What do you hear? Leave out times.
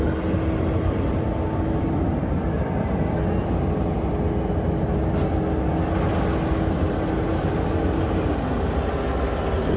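Rice combine harvesters running in the field, dominated by the steady engine drone and machinery whir of the nearby Kubota combine.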